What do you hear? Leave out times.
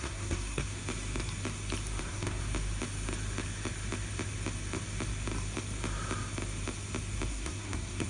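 ITC Research Device spirit box sweeping the AM band, giving steady hiss and hum broken by rapid clicks as it jumps from station to station.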